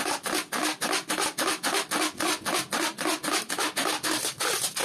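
Clear packing tape being pulled off its roll and wound around a plastic-wrapped fabric roll: an even, rapid crackle of about six pulses a second.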